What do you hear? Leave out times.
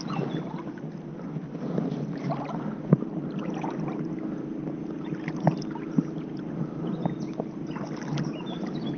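River water running steadily, with scattered small clicks and knocks.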